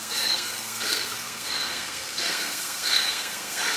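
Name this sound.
steam locomotive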